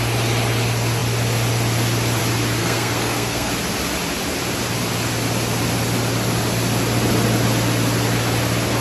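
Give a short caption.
Automatic tunnel car wash running: water spray and rotating wash brushes working over a vehicle make a steady rushing hiss.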